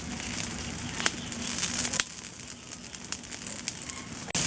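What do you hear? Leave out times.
Pile of dry leaves burning after being lit with a lighter.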